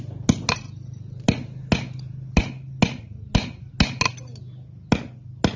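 Hand hammer striking metal on a small iron block in shoeing a bull: about a dozen sharp, ringing blows at an uneven pace of roughly two a second, some in quick pairs.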